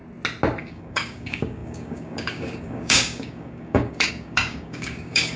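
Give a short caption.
Metal spoon clinking and scraping against a ceramic bowl while mixing butter with seasonings: irregular sharp clicks, sometimes a few in quick succession.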